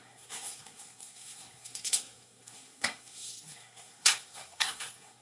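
Scattered sharp taps and clicks, about six over a few seconds, the loudest about four seconds in, from a person moving about on a hard floor.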